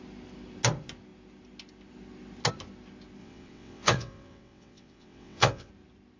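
Heavy contactors in a ballast switching cabinet clunking in, four sharp thuds about a second and a half apart, over a steady electrical mains hum.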